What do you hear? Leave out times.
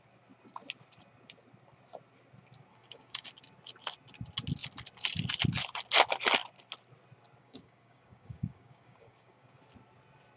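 A baseball card pack's wrapper torn open and crinkled by hand.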